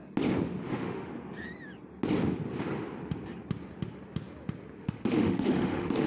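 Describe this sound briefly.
Aerial firework shells bursting.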